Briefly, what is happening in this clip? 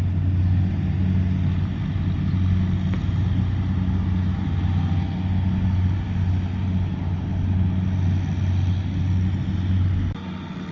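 Kubota M6040SU tractor's diesel engine running steadily under load while it hauls a trailer of rice sacks through mud.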